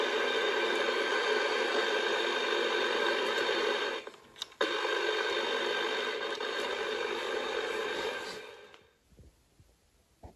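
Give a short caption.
Hiss of untuned TV static from the small speaker of a Broun mini black-and-white TV, with the volume raised.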